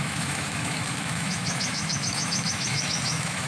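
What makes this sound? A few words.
sunbird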